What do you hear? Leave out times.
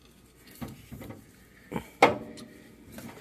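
Scattered light metallic clinks and scrapes of small hand tools being handled at a bolt hole in an engine block, with a few short knocks spread through.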